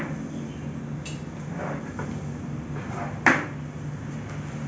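Hard plastic knocks and scrapes as an office chair's mesh backrest is handled and pressed against the seat frame, with one sharper knock about three and a half seconds in, over a steady low hum.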